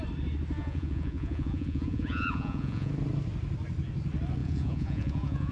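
An engine idling with a steady, pulsing low rumble. Two brief snatches of voices rise above it, about half a second and two and a half seconds in.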